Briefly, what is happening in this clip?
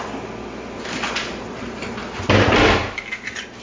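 Eggs being cracked and separated into ceramic bowls: light taps and clicks of shell and bowl.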